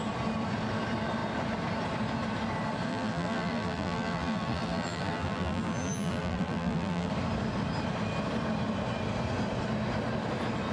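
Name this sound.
freight train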